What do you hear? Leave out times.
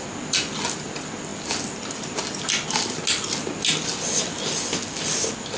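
Close-up eating sounds.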